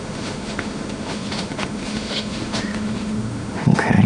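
Wooden snake cube puzzle blocks being turned and fitted by latex-gloved hands: faint scattered clicks of wood on wood, with glove rustling. A brief, louder, low sound comes near the end.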